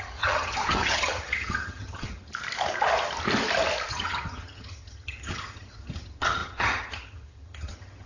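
Hands scooping water from a filled washbasin and splashing it onto the face to rinse off shaving lather: a run of irregular splashes.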